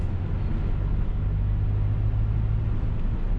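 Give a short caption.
Engine and road noise of a London double-decker bus heard from its upper deck while it drives.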